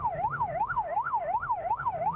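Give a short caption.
A fast yelp siren sweeping rapidly up and down.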